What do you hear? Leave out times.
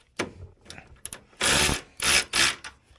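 Metal hand tool clicking and clanking against the snowmobile's drive parts as the drive-belt tension adjuster is set.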